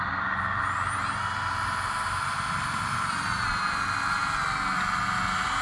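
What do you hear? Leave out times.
Whine of a small electric drive on a radio-controlled AUSA site dumper as it tips its skip.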